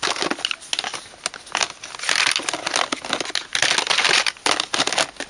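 Hands rummaging through a drawer of plastic makeup cases and packaging: a loud, continuous clatter of small knocks and crinkling plastic.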